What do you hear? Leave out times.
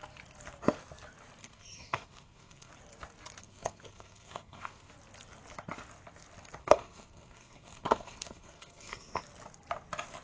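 Hands kneading soft, sticky flour dough in a plastic bowl: irregular squelches, slaps and clicks.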